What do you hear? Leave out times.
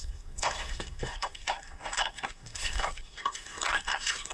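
Paper wrappers and a cardboard box being handled: irregular crinkling, rustling and small clicks as small paper-wrapped cakes are taken out and unwrapped.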